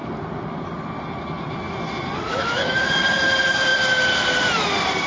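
Electric RC speedboat's brushless motor whining at speed: the high whine swells and rises in pitch about two seconds in, holds steady, then drops in pitch near the end.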